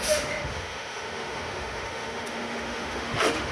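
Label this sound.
semi truck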